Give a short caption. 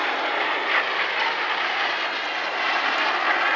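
Folland Gnat jet trainer's Bristol Siddeley Orpheus turbojet, loud and sustained as the jet flies a display pass, its tone sweeping slowly as it moves across.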